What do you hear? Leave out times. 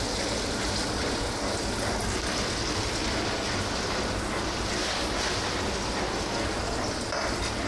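Softened chopped tomatoes sizzling steadily in oil in a frying pan.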